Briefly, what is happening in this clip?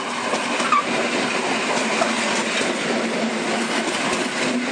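Locomotive-hauled freight trains rolling past close by, wheels clattering on the rails, in three loud passes that each cut off abruptly.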